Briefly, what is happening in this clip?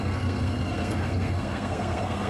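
Off-road 4x4's engine running steadily at crawling speed.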